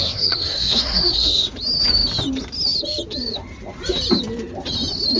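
Pigeons cooing in a loft, soft low calls coming now and then, with repeated high chirping calls from other birds throughout.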